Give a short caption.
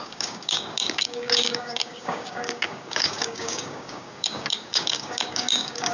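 Poker chips clicking faintly and irregularly as they are riffled and shuffled between fingers, a continual run of small sharp clicks.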